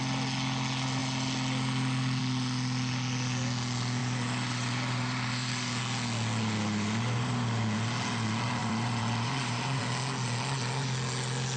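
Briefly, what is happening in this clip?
Super Sport class pulling tractor's diesel engine running flat out under load as it drags the weight-transfer sled, a steady loud note.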